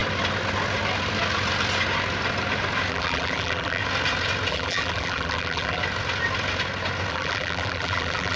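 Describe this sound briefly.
Fordson Major County crawler tractor running steadily while pulling a plough, its engine mixed with the rattle of its steel tracks.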